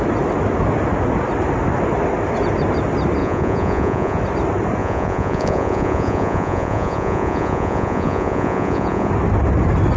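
Wind rumbling on the microphone over open water: a steady low noise, with a stronger gust about nine and a half seconds in.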